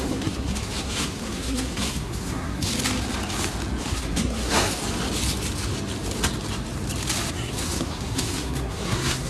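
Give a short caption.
A hand raking through and crumbling dry red dirt, giving scattered gritty crunches and rustles. Birds chirp in the background.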